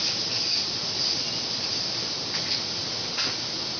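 Steady hum of room air conditioning, with a few faint clinks of ice going into rocks glasses. The sharpest clink comes about three and a half seconds in.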